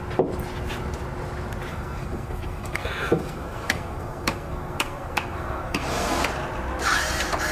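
Footsteps and handling noise inside a trailer's living quarters: irregular light clicks and knocks over a low steady rumble, with a brief rustle about three seconds in and a longer one near the end.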